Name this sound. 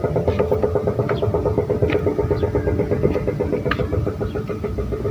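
engine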